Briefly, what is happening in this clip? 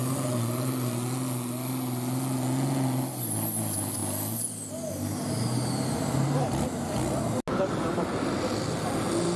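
Diesel farm tractors pulling a weight sled, one after the other. The first engine works steadily under load with a high whine above it.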